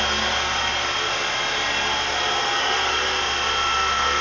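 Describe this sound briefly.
E-flite Blade SR120 micro electric RC helicopter in flight: a steady high whine from its electric motor with the whir of the rotor blades. The low rotor hum drops out and returns several times as it manoeuvres.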